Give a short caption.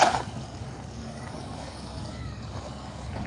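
Electric RC 6x6 truck with twin stock 550 motors driving.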